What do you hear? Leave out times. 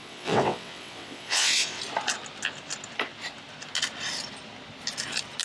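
Irregular light metallic clinks, knocks and jingling from a metal replica sword and its hilt chain being handled.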